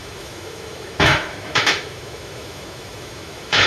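Low room tone broken by a short scuffing knock about a second in, two quicker ones just after it, and a sharper, louder knock near the end, like small objects being handled.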